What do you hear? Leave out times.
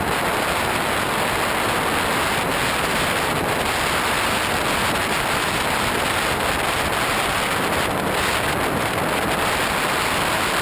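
Steady rush of airflow over a GoPro camera mounted on a Hobbyking Bixler model plane in flight: an even, loud noise that does not let up.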